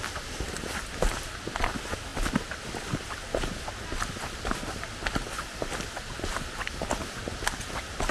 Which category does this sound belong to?
Soundscapes > Nature